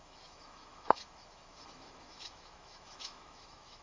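A single sharp click about a second in, followed by a few faint ticks, over a quiet outdoor background.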